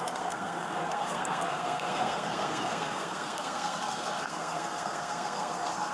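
Vehicle engine idling steadily, a continuous hum with a few faint ticks.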